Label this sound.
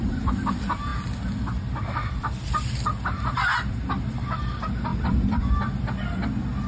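chicken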